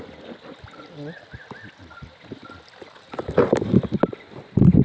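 Shallow swamp water splashing and sloshing around a person wading waist-deep. The splashing comes in a few short, loud bursts in the second half, after a quiet start.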